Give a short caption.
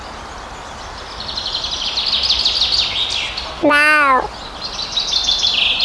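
A chorus of small birds chirping and twittering without pause, with scattered sharp clicks.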